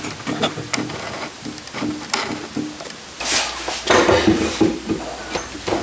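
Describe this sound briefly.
A squared wooden billet being mounted on a wood lathe: wood knocking against the lathe's metal parts, and clinks as the tailstock and tool rest are set.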